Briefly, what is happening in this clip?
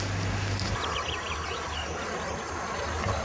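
Outdoor ambience.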